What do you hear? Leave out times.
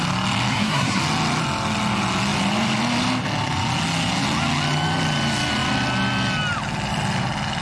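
Demolition derby cars' engines running and revving up and down in the arena.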